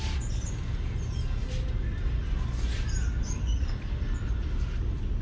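Shopping cart wheels rolling over a hard store floor: a steady low rumble, with a few faint high squeaks.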